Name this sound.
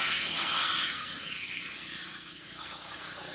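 vehicle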